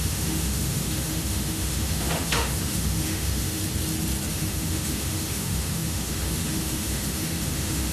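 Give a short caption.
Food frying in a pan, a steady sizzle; the food is still frozen inside.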